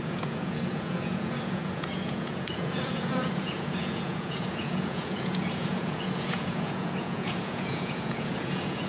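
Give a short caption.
Steady low hum.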